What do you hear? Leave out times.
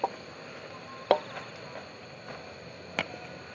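Wooden spatula stirring catfish and rice-field snails in sauce in a metal wok, with a few separate knocks and scrapes against the pan.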